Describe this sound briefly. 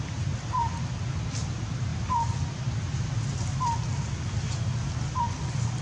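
A bird calling.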